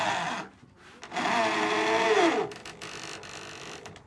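Cordless drill/driver whining in short bursts as it drives screws through a 15-inch woofer's frame into the subwoofer box. The longer second burst drops in pitch near its end as the screw tightens down, then the drill runs on more quietly for a moment.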